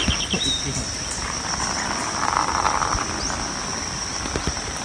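Insects trilling steadily at one high, even pitch, faintly, with a sharp click at the very start.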